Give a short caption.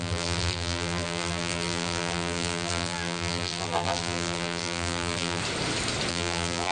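Steady rain falling, an even hiss throughout.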